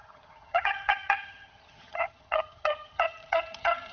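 Wild turkey yelping: four quick notes about a second in, then a steady run of loud yelps at about three a second from around two seconds in.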